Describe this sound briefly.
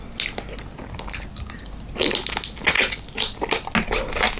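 Close-miked chewing and wet mouth sounds of someone eating soy-sauce-marinated tiger prawns, with frequent sharp, irregular clicks and smacks.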